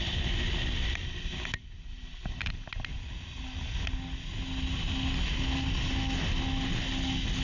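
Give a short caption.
Zip-line trolley running along a steel cable with wind rushing over the microphone.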